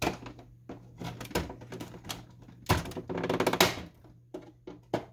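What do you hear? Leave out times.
Flathead screwdriver prying and scraping at the plastic housing of an Epson WF-2650 printer: irregular clicks, knocks and short scraping bursts, with pauses between.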